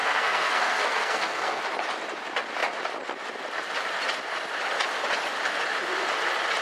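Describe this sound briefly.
Running noise of a moving 15-inch gauge miniature railway train heard from an open carriage.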